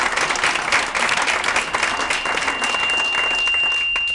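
Audience applauding, dying away near the end. A single steady high-pitched tone comes in about halfway through and holds on as the clapping fades.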